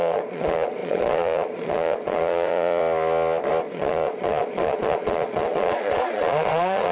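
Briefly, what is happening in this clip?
Modified Stihl MS661 two-stroke chainsaw running at high revs while ripping a log lengthwise in a chainsaw mill.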